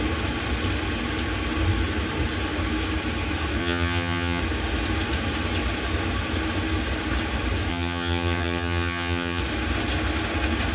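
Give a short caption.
Steady low rumble and hum of background machinery.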